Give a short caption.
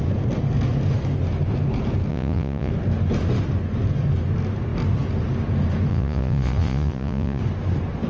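Inside a moving narrow-gauge Alishan Forest Railway carriage: a steady low rumble of wheels on the track, with faint occasional clicks.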